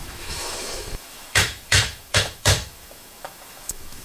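A fretwork panel being fitted against the side of a staircase by hand: a brief scrape, then four sharp knocks in quick succession as it is pushed and tapped into place, with a faint click near the end.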